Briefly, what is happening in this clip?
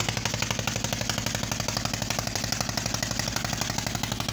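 Stationary diesel engine driving a tubewell water pump, running steadily with rapid, even exhaust beats.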